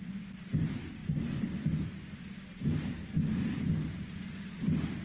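Procession drums played together in loud, booming rolls, in repeated phrases that each start with a hard accented stroke.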